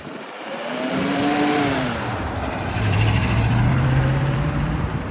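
Mercedes-Benz 300 SEL 6.8 AMG 'Red Pig' V8 race saloon driving past and pulling away. Its engine note rises and falls once about one and a half seconds in, then settles into a deep, steady note that climbs slowly as the car accelerates away, loudest about three and a half to four and a half seconds in.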